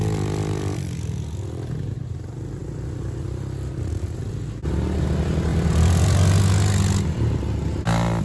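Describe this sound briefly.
Honda 400EX ATV's single-cylinder four-stroke engine revving up and down again and again under load, its pitch rising and falling, with a few sharp knocks between revs.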